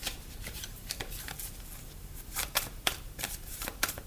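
A deck of tarot cards being shuffled by hand: a quiet run of irregular card riffles and slaps, with a couple of louder snaps a little past halfway.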